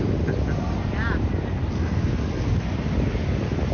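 Steady low outdoor rumble, with a couple of faint short high calls about half a second in.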